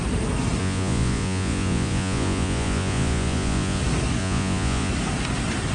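Steady, loud, even background noise at a supermarket seafood counter, with no clear single event standing out.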